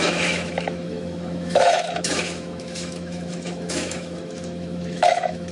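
Ice cubes and a plastic blender jar being handled on the blender base, giving several sharp clinks and knocks; the loudest comes about one and a half seconds in. A steady appliance hum runs underneath.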